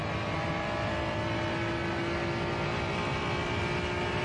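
Honda NSX's 3.0-litre V6 engine pulling hard under throttle, its steady high note climbing slowly in pitch through the gear. It is heard from inside the cabin.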